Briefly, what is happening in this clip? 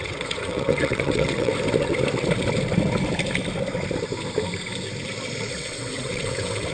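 Underwater sound of a scuba diver breathing through a regulator.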